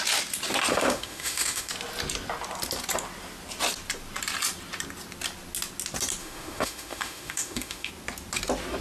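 Aluminium tape and thin foil crinkling under the fingers: irregular light crackles and ticks as tape is handled and pressed around the edges of a small foil pinhole aperture.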